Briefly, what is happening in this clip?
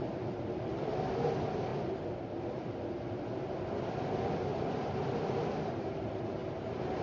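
Hurricane wind howling in gusts.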